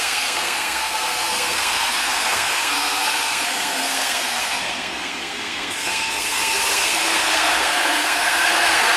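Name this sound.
factory machinery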